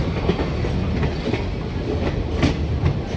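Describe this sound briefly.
Passenger train running on the track: a steady rumble with the wheels clicking over rail joints.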